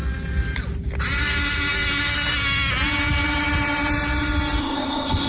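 Small electric drive motors and gearboxes of a Huina 1569 RC bulldozer whining as it crawls over sand, the pitch stepping to a new level a few times as the motors change speed.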